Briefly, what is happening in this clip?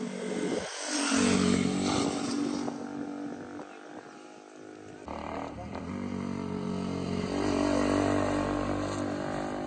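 Motorcycle engine revving and easing off repeatedly as the bike is ridden through a corner, rising to several loud peaks.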